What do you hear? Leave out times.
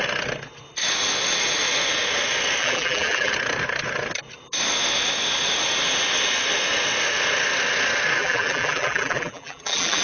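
Bowl gouge cutting into spalted beech spinning on a wood lathe, hollowing the inside of a bowl: a loud hissing, tearing cut.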